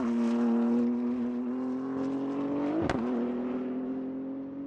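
BMW M4 GT3's 3.0-litre twin-turbo inline-six (P58) at high revs under acceleration, its note climbing slowly. About three seconds in there is a sharp crack with a brief dip in pitch, typical of a gearshift, and the sound then fades as the car pulls away.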